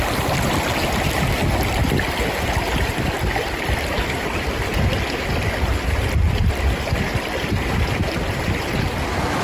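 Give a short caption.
Shallow mountain river rushing over rocks in a riffle, a steady sound of running water. Gusts of wind rumble on the microphone through the first part.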